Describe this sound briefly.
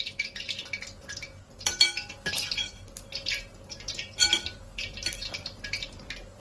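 Hands tossing raw eggplant strips with starch in a glass mixing bowl, making a run of small wet crackles and taps. Several short ringing clinks come from a metal spoon against the glass bowl.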